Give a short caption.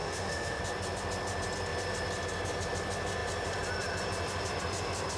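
Diesel freight locomotives running steadily, with a steady high-pitched whine over the engine noise.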